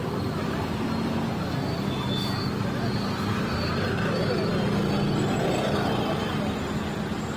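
Steady street traffic noise with a continuous low engine hum and faint indistinct voices in the background.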